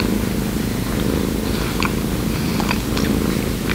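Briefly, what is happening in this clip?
Domestic cat purring steadily in a low, even rumble, with scattered light clicks and taps throughout.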